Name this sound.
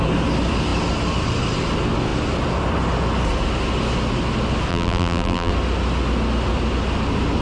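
engine room machinery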